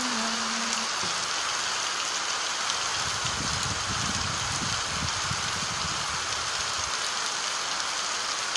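Steady rain falling on clay-tile roofs and pavement, an even hiss of drops. A voice hums a short note at the start and a louder one near the end.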